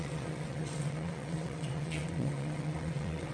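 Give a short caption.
A steady low hum, with soft squishing and a few light taps as hands press a wet shredded-vegetable mixture into balls against a steel bowl.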